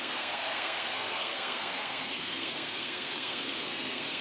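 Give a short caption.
High-pressure water jetter blasting water along a channel drain.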